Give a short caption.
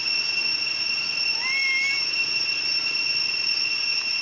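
Steady high-pitched insect chorus droning on one unchanging pitch.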